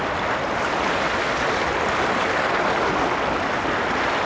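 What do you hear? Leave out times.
Sea waves washing against a rocky shore.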